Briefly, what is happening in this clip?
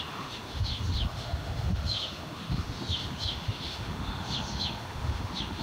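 Small birds singing in a rapid string of short, high chirps, faint, over an uneven low rumble of wind on the microphone.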